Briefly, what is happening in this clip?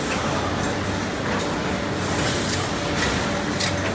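Ice cream extrusion line with a pneumatic pick-and-place robot running steadily.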